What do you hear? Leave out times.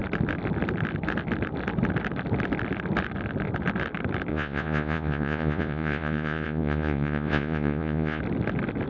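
Wind rushing over the microphone of a camera mounted on a road bike riding at about 23 mph, together with tyre and road noise. Frequent small clicks and rattles run through it.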